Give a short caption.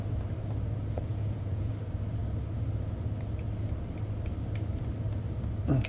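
Steady low hum of a ship's engine.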